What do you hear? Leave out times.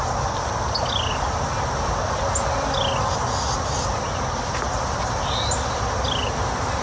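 Honeybees buzzing faintly and steadily around an opened hive.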